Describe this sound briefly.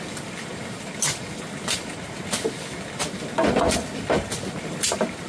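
Cookware being handled: a series of separate sharp knocks and clinks.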